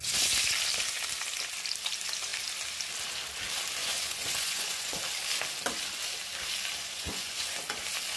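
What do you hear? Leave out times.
Sliced onions frying in hot oil in a pan.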